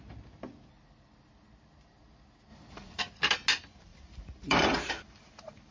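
Ceramic dishes clinking: three sharp knocks a little after three seconds in, then a longer clatter about a second later, with quiet rice-paddle handling in the rice cooker before.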